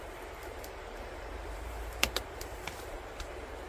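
Foam window insert being handled and set against a plastic tailgate: a few light clicks and taps, the sharpest a quick pair about two seconds in, over a steady low background rumble.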